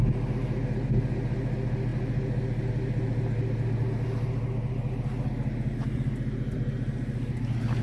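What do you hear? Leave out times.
2016 Chevrolet Silverado's 5.3-litre V8 running at a steady idle through a Flowmaster 40 single-in, dual-out exhaust, a deep rumble that swells and drops in level several times without any change in pitch.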